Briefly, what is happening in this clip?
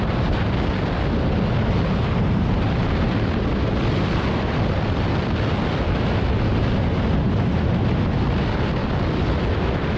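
Loud, steady wind rushing over the microphone while travelling at speed.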